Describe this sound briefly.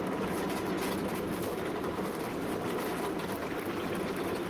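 Small ride-on fairground train running steadily with riders aboard: the continuous noise of its motor and wheels rolling, with a faint steady whine.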